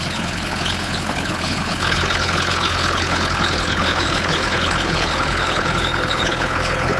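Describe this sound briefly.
Kobelco Acera crawler excavator's diesel engine running steadily as it levels dirt.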